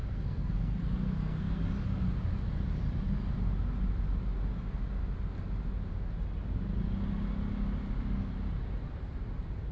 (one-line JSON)
{"title": "和安公園, Da’an Dist., Taipei City - in the Park", "date": "2015-07-30 16:21:00", "description": "in the Park, Raindrop, After the thunderstorm", "latitude": "25.03", "longitude": "121.54", "altitude": "17", "timezone": "Asia/Taipei"}